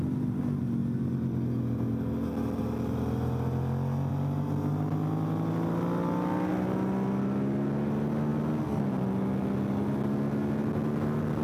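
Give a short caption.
Motorcycle engine at track speed, its pitch repeatedly climbing under throttle and falling away as the rider eases off.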